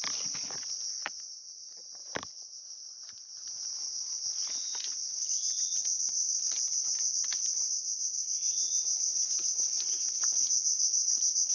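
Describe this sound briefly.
A loud, steady, high-pitched insect chorus fills the mangrove, with scattered crackles, knocks and thuds of footsteps and brushing branches as someone walks through the mud.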